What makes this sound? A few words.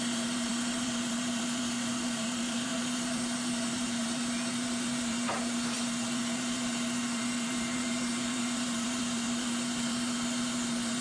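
motor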